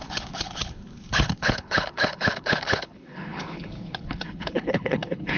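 Airsoft gunfire: a quick, regular string of sharp shots lasting about a second and a half, starting about a second in, with scattered single clicks before and after.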